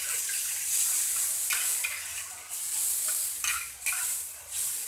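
Oil sizzling in a wok as a metal spatula stirs and scrapes the food around, with a few sharp clinks of the spatula against the wok.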